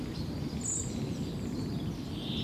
Ermelo, Nederland - Near the Ermelose heide
Random recording in a small forest near Ermelo.
Internal mics of a Zoom H2.